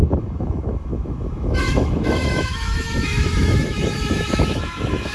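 Multi-tone 'telolet basuri' bus horn of the Ken Arok bus starting about one and a half seconds in and playing a tune in steps between chords, over the rumble of wind on the microphone of a moving motorcycle.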